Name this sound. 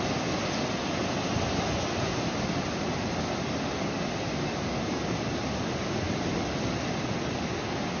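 ocean surf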